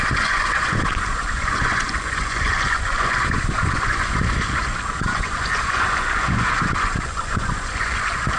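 Sea water sloshing around a small boat, with a steady hiss of wind and scattered low knocks and bumps.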